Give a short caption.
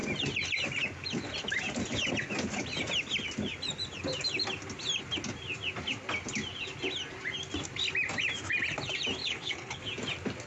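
Goslings peeping continuously, with many quick, high, downward-sliding chirps overlapping, and faint sharp taps as their bills peck and pull at a bunch of dill.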